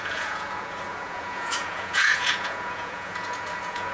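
Roasted gram (hard dried split chickpeas) dropped into a stone mortar: a few short clattering clicks of the dry grains landing on stone, the loudest about two seconds in, with lighter ticks after.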